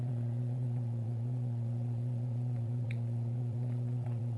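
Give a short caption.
Steady low hum with a few overtones.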